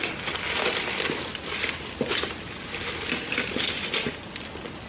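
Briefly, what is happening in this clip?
Handling noise close to the microphone: faint rustling and crinkling with irregular small clicks and taps as small items are gathered up.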